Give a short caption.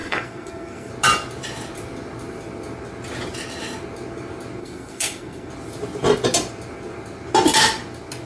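Metal spoon and cookware clinking and knocking as a pot of green beans is seasoned and stirred: a dozen or so separate clanks in irregular clusters, some with a brief ring.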